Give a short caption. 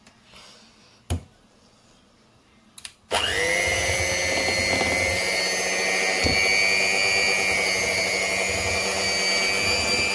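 A few clicks.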